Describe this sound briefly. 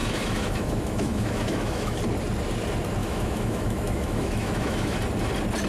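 Series 661 diesel-electric locomotive running along the line, heard from its cab: a steady, loud engine drone mixed with the noise of the wheels on the rails.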